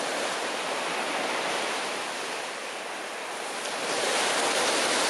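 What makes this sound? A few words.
ocean waves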